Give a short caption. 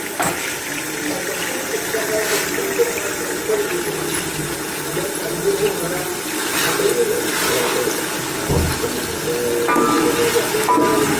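Chicken pieces and liver frying in oil in an aluminium pot, a steady sizzle, stirred with a wooden spoon.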